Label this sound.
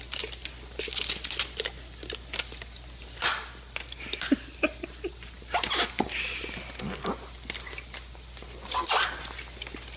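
dog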